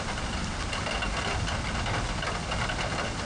Early Morning Storm, Houston, Texas - Early Morning Storm
A bit of thunder and raindrops falling on a metal awning over our front porch.
Sony PCM D50